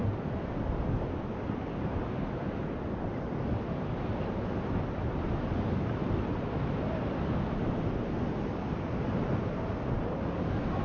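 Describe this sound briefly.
River rapids rushing in a steady, loud roar of white water, with wind buffeting the microphone.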